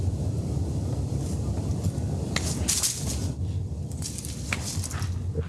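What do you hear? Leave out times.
Wind rumbling on the microphone.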